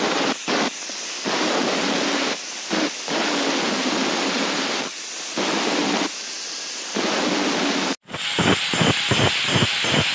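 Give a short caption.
Angle grinder with an abrasive disc grinding the steel blade of a golok, the grinding noise cutting in and out as the blade is pressed to the disc and lifted.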